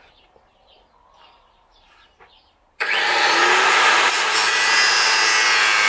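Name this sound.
power tool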